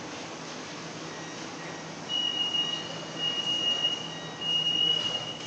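Door-closing warning tone of an MRT train and its platform screen doors: a high steady beep in long pulses from about one and a half seconds in, over a low station hum, as the sliding doors close.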